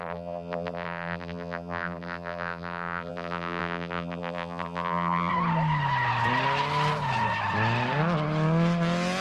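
Drift car's engine revving hard, its pitch swooping up and down again and again, with tyres squealing and skidding as the car slides sideways through a corner. It grows louder about halfway through.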